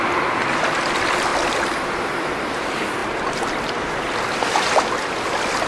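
Steady rush of river water, with a few light knocks and clicks in the second half.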